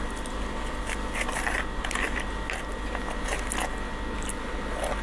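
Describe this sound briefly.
Close-miked eating of marinated crab: small crunches, chewing and wet mouth noises, with about five louder short sucks as the crab shell is sucked at, over a steady faint electrical hum.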